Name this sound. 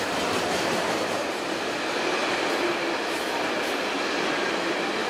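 train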